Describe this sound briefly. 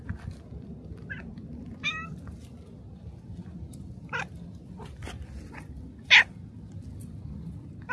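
A black cat meowing in short calls, about six of them.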